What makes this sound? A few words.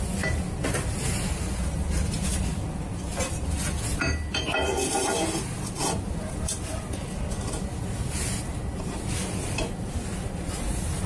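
drill press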